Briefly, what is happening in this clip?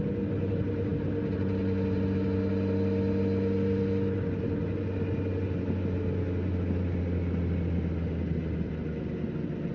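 Kawasaki Z900RS inline-four engine through its stock exhaust while riding. It holds a steady note at cruise.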